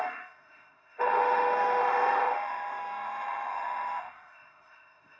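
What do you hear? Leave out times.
Stationary wayside horns at a railroad grade crossing sounding the warning for an approaching train.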